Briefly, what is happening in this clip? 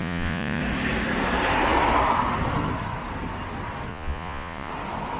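Road traffic.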